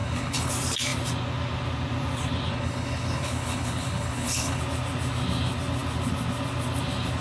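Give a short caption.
Steady low background hum, like a fan or air conditioner.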